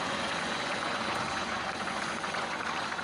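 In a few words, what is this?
model jet turbine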